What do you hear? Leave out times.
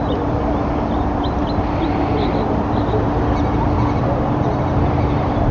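Small birds chirping over and over above a steady low rumble with a faint constant hum.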